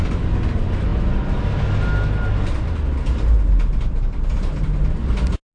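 Steady low engine and road rumble inside a moving ambulance. It drops out for a moment near the end.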